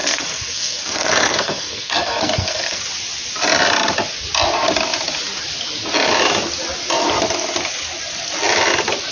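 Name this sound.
swing chain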